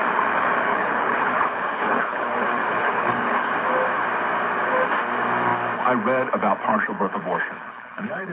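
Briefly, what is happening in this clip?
Hammarlund HQ-100A tube communications receiver hissing with static as it is tuned across the band.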